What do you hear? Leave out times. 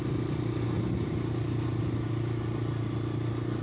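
Motorcycle engine running at a steady cruising speed, with wind rushing over the microphone.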